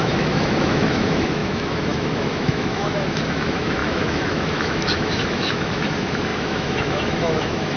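Steady low rumble of wind buffeting the microphone on an open training pitch, with the murmur of a group of footballers' voices under it and a single knock about two and a half seconds in.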